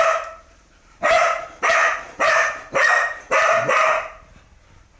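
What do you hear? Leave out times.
A dog barking at a snake on the floor.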